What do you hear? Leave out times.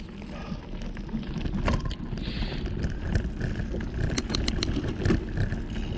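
Mountain bike ridden over a rough dirt and gravel track. Knobby tyres rumble continuously, wind buffets the microphone, and frequent short clicks and rattles come from the bumps.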